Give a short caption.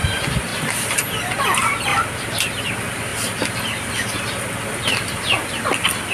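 Chickens clucking.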